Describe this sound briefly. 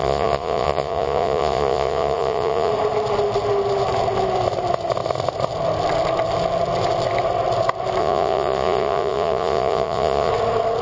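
Steady wind and road noise on a camera riding a moving vehicle along a street, with a tone that slowly rises and falls with speed.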